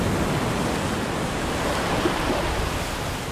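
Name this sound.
ocean waves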